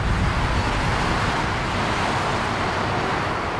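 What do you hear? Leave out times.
Boeing 767 freighter's jet engines at taxi power: a steady rushing hum with a faint high whine.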